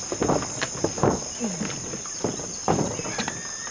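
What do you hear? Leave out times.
Insects chirring steadily at a high pitch, with scattered knocks and shuffles on wooden floorboards and faint murmuring voices.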